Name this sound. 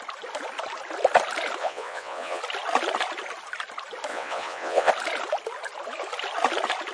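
lake waves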